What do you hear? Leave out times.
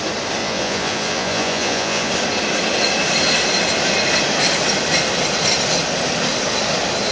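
Union Pacific manifest freight train's boxcars rolling past: a steady noise of steel wheels on the rails.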